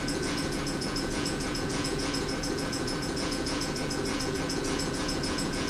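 AK-2 reciprocating air compressor under an Ohmi Railway 800-series electric car running while the train stands, a fast, even mechanical chugging over a steady whine.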